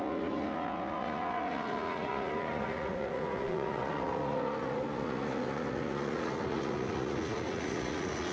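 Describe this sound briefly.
Rolls-Royce Trent 7000 turbofans of an Airbus A330-900neo at go-around thrust as the airliner climbs away overhead.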